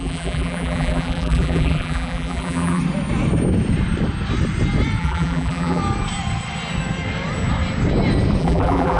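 A model jet turbine running in the distance over a steady rumble of wind on the microphone, the sound swelling louder about eight seconds in.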